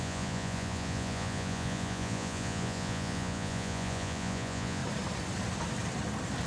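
Steady low rumble and hum of a long descending escalator in an underground subway station, with an even hiss above it.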